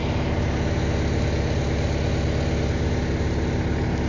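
Vermeer BC1000XL brush chipper's engine running steadily at a constant speed, with no wood being fed through.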